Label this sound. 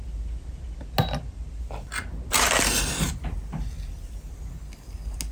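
match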